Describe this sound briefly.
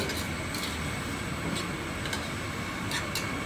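Vegetables cooking in a vinegar sauce in a pan over a gas burner: a steady hiss and low rumble, with light irregular clicks and scrapes of a metal fork against the pan.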